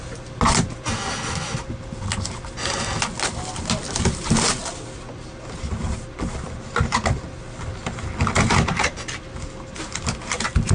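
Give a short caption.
A trading-card hobby box being opened and its foil packs handled on a table: cardboard and wrapper knocks and clicks.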